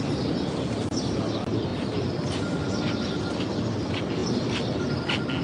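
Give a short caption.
Many small birds chirping, with short high calls scattered throughout, over a steady background noise.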